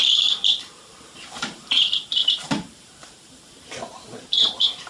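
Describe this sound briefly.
A young bird of prey giving short, high chirping calls in small groups, several times over.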